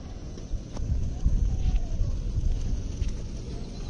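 Wind buffeting the microphone: a low, uneven rumble that swells through the middle, with a few faint clicks.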